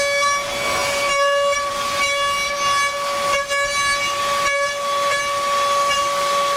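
CNC milling machine's end mill cutting aluminium, giving a steady high-pitched whine with a hiss that comes and goes as the cutter moves through the metal.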